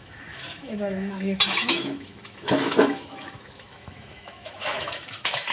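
Steel kadai scraping and clanking against a steel bowl as thick curry is poured out, in several short scrapes with liquid sloshing.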